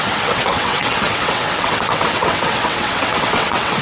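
Blue coloured pencil scratching faintly on workbook paper in short, irregular strokes while colouring in a picture.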